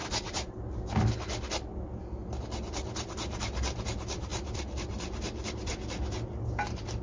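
Garlic being grated on a small stainless-steel hand grater: quick, even rasping strokes, about five or six a second, with a short break and a single knock about a second in.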